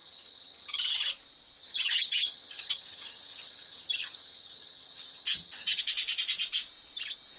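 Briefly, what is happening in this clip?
Rainbow lorikeet giving short, sharp screeching calls at irregular intervals.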